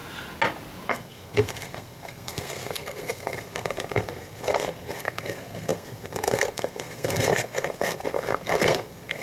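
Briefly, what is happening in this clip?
Handling noises at a desk: paper and a cardboard watercolour box rustling and scraping, with scattered taps and clicks on the tabletop and quiet stretches between.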